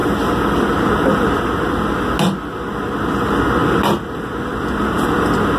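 Steady hiss of room noise, broken by two sharp clicks, the first about two and a half seconds in and the second about a second and a half later.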